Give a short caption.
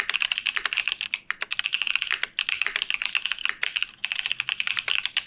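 Continuous typing on a Volcano660 mechanical keyboard fitted with lubed Paco switches in a brass plate, ePBT Kuro Shiro PBT keycaps and no sound dampening: a dense run of crisp keystroke clacks with a few short pauses.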